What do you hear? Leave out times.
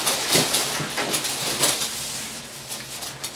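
Blue 25mm MDPE plastic water pipe being fed along by hand, its plastic rubbing and scraping in irregular scuffs as it slides toward and into a plastic duct.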